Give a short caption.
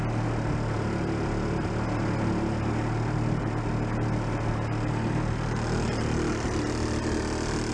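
1937 Sears Waterwitch 2.5 hp two-stroke outboard motor running steadily under way, pushing a small boat along with its wake splashing behind it.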